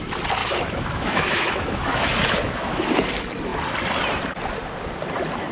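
Water of a mountain stream rushing and splashing, swelling and easing about once a second.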